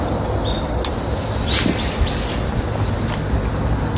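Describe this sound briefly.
Open-water ambience with insects trilling steadily over a low, even rumble.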